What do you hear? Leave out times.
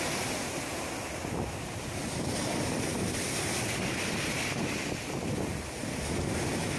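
Rough sea waves breaking against shoreline rocks.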